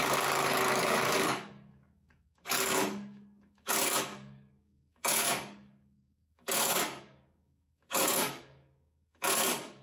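Impact driver running a nut down a carriage bolt: one long run of about two seconds, then six short bursts of hammering a second or so apart as the nut seats and tightens.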